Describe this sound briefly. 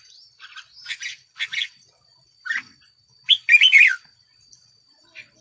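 Red-whiskered bulbul singing: short bursts of chattering, warbling phrases, one after another with brief pauses between.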